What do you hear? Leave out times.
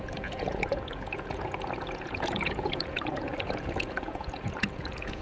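Water sloshing and bubbling around an underwater camera, with many scattered clicks and knocks, as a speared fish on a line moves against the camera.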